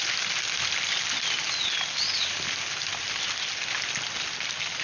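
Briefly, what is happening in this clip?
Steady rain falling on grass and tree leaves: an even hiss with many scattered drop ticks.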